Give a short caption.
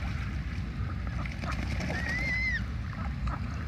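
Ducks calling on a park pond.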